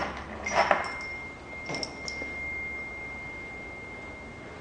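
Metal parts knocked together by hand, a few sharp clicks and knocks; a knock about a second in leaves a clear single-pitch ring that slowly dies away over about four seconds.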